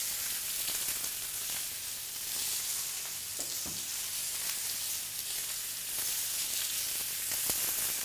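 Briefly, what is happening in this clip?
Salmon steaks sizzling on a hot ribbed grill: a steady hiss.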